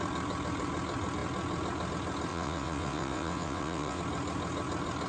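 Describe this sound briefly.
Tractor engine idling steadily with its air-conditioning compressor running.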